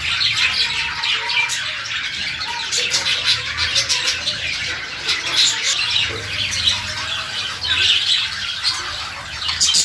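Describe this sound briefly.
A colony of budgerigars and finches chattering and chirping all at once.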